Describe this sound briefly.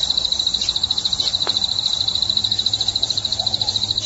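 A calling animal's steady high-pitched trill, pulsing rapidly.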